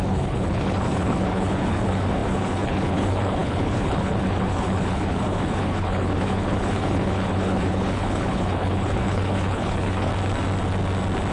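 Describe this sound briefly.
Electric motors and propellers of a hovering multirotor drone running steadily, very loud from the camera on board: a steady low hum with a rushing noise over it.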